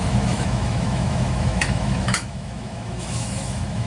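Two sharp clinks of metal kitchenware, as chicken wings on a baking tray are handled, over a steady low hum that drops away at the second clink. A short hiss follows.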